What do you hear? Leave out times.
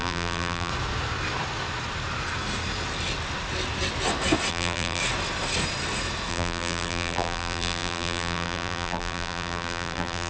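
Belt-driven wood-turning lathes running with a steady rumble and rattle as a turning tool cuts into a spinning wooden charpai leg. A few sharp clicks stand out.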